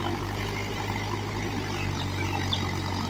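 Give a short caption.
Tractor engine running steadily while tilling a flooded paddy field, heard from across the field as a low hum that shifts slightly in pitch.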